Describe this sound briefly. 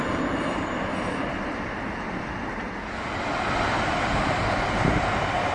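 Steady rumble of rail vehicles on the tracks.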